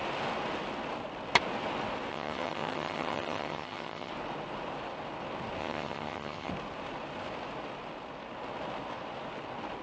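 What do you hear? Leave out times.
Heavy rain pelting the car's windshield and roof, heard from inside the car as a steady hiss that swells and eases.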